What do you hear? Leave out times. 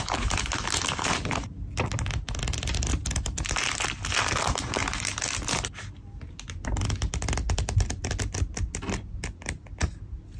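Clear plastic packaging crinkling and crackling as it is handled and opened.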